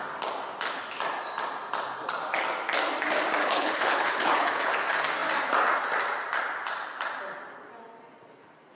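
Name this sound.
applause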